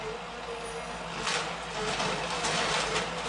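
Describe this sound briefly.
Forestry harvester's diesel engine and hydraulics running steadily as its harvester head grips and works a felled conifer trunk, with many sharp cracks and snaps of wood and branches at irregular moments.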